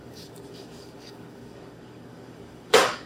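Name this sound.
knife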